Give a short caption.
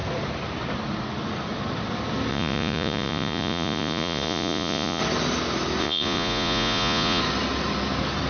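City traffic heard from inside a moving vehicle: steady engine and road noise.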